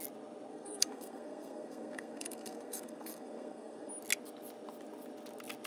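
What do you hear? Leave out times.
Ratchet wrench clicking in quick runs now and then, with scattered sharp metal clinks of tools, over a steady background hum.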